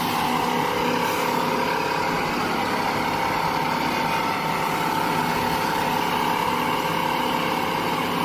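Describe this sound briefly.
Railway track tamping machine (sleeper packing machine) running: a loud, steady engine and hydraulic drone with a whining tone.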